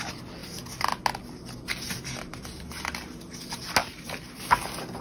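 Paper pages of a spiral-bound planner being turned by hand: a soft rustle broken by a few sharp paper crackles, a cluster about a second in and the loudest near the end.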